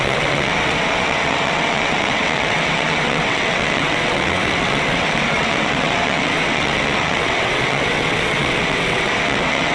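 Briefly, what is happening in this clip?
Small drone's electric motors and propellers running loudly without a break, with a steady high whine and lower tones that waver in pitch as the motors change speed, heard close up and distorted as if from the drone's own microphone.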